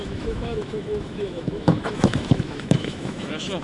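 A football being struck four times in quick succession from about halfway through, two of the thumps sharp and loud, over faint background voices.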